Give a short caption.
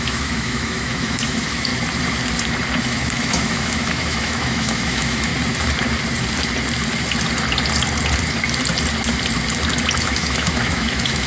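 A bhatura deep-frying in a pan of hot oil.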